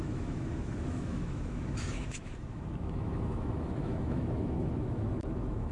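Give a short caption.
Steady road and wind noise inside a Honda City e:HEV's cabin at highway speed.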